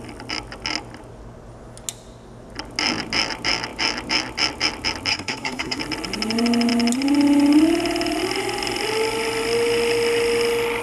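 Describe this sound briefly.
Industrial servo motor on a test bench running through speed changes.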